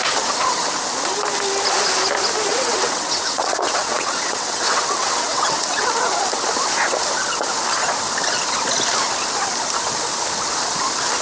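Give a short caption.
A large Logos Decagon tent being struck: its fabric rustles and slides as it collapses and is gathered up, with occasional sharp clicks and knocks from the poles.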